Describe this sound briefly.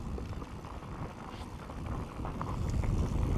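Rolling rumble of a Santa Cruz Bronson mountain bike's tyres and frame on a fast dirt-singletrack descent, with wind buffeting the camera's microphone.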